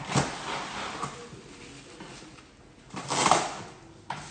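Plastic cling wrap pulled out of its box and torn off against the box's cutter edge, a rustling rip a little past the middle. Light handling noises and a couple of sharp taps come before and after it.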